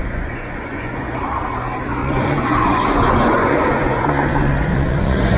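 Street traffic: a motor vehicle's engine running close by over a haze of road noise, growing louder, with a vehicle passing close near the end.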